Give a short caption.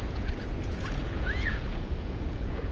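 Steady wind rumble on the microphone over the wash of small waves on the shore.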